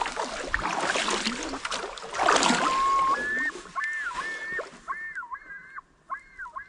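Water sloshing and paddle noise around a small raft being moved across a lake, then, about two and a half seconds in, a bird calling: a run of clear whistled notes in repeated rising-and-falling phrases, which cuts off abruptly.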